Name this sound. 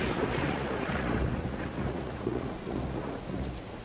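thunder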